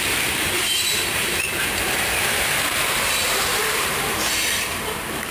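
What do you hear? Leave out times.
Freight train's covered hopper cars rolling past on steel wheels as the tail end of the train goes by.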